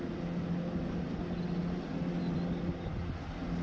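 Wheel loader fitted with a snow plow blade, its diesel engine running with a steady hum as it pushes through deep snow.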